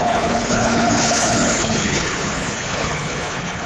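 A car driving slowly past close by on a city street, loudest about a second in, with people's voices over it.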